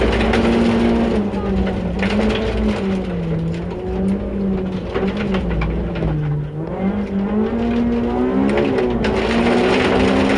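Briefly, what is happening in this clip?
Rally car engine heard from inside the caged cockpit.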